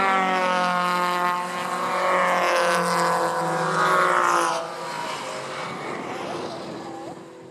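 Sports cars' engines on a race track, passing at speed, their engine notes sliding down in pitch, then dropping away about four and a half seconds in.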